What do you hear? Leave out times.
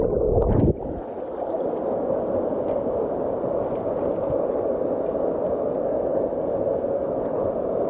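Waterfall rushing over rocks, a steady loud wash of water noise.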